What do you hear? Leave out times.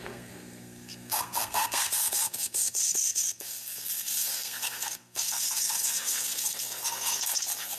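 Compressed-air blow gun blasting aluminium chips off a freshly machined plate.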